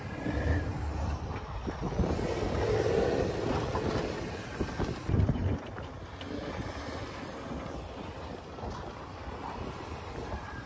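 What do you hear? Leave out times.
Truck driving on a snowy dirt trail: engine running and tyre noise, growing louder and easing off several times.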